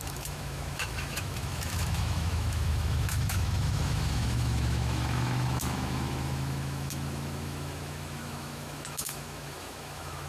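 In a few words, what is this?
campfire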